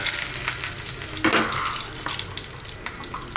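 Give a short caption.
Hot oil sizzling in a non-stick kadhai as fried capsicum pieces are scooped out with a wooden spatula. The spatula scrapes and knocks against the pan several times.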